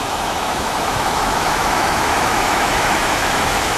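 Breaking ocean surf: a steady rushing noise of waves and whitewater, mixed with wind.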